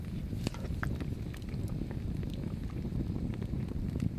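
Wood campfire burning: a steady low rumble with scattered sharp crackles and pops from the burning logs.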